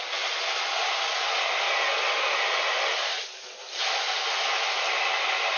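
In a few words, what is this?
shower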